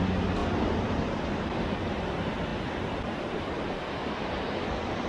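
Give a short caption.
Sea surf breaking and washing over rocks in a steady rush.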